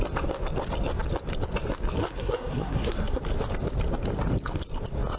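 Close-miked chewing: a steady run of small wet clicks and smacks from a mouth eating chili-oil skewers of meat-wrapped enoki mushrooms, with a slurp near the end as a bundle of enoki is drawn in.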